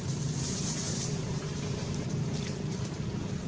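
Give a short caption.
Steady low engine drone, like a motor vehicle idling.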